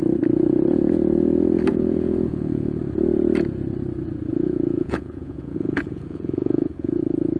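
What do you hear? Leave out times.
Four-stroke enduro dirt bike engine climbing a rough trail, its note swelling and dropping with the throttle.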